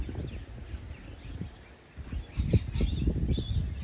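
Small birds chirping and twittering, busiest in the second half, over irregular gusts of wind buffeting the microphone.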